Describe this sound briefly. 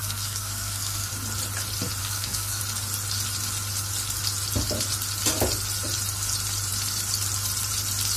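Butter melting in a frying pan over a gas burner, sizzling with a fine crackle that grows louder and denser as the butter starts to foam. A steady low hum runs underneath, with a few light knocks.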